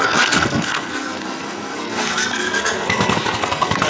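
Motorcycle engine running close by, its firing pulses more regular in the second half.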